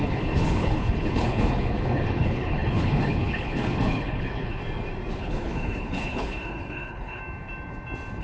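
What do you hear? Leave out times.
Intermodal freight train of truck trailers on flatcars passing close by: steady wheel-on-rail noise.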